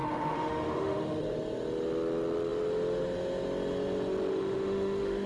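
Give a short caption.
1991 Mazda MX-5's 1.6-litre four-cylinder engine, recorded on board, pulling hard and climbing steadily in revs.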